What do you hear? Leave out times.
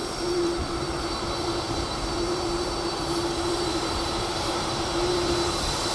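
Air Force One, a VC-25A Boeing 747, taxiing on its four turbofan engines at low power: a steady jet whine over a constant hum.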